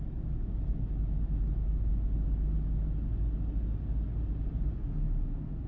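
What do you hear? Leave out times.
Car driving in expressway traffic, heard from inside the car.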